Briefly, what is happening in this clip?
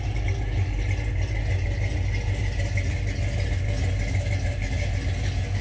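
The 302 V8 of a 1984 Ford F-150, built to about 340 hp, idling steadily with a low rumble.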